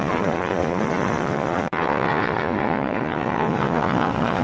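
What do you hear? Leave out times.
A C-130 Hercules turboprop climbing out with a low, steady propeller drone.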